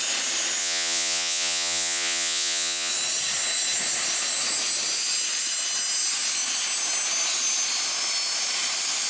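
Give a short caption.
Embraer EMB-135BJ business jet's Rolls-Royce AE 3007 turbofan engines running at idle on the ramp: a steady high turbine whine over a loud, even hiss.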